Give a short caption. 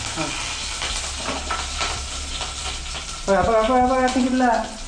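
Tempering spices (phutana) dropped into hot oil in a pan set off a loud sizzle that starts suddenly and keeps going.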